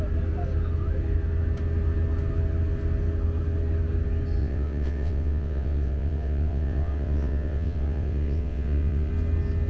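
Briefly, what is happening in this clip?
Airbus A320-family airliner cabin noise heard from a window seat: the steady drone of the jet engines and airflow in the climb.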